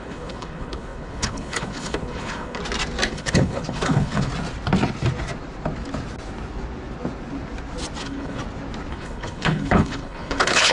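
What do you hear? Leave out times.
Thin clear Lexan (polycarbonate) RC car body shell being handled and turned over, its plastic crackling as it flexes and clicking and knocking against the booth floor.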